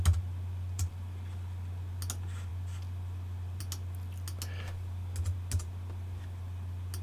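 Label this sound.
computer keyboard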